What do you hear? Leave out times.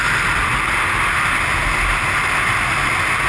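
Atomic skis carving on hard, frozen groomed corduroy snow at 18 °F.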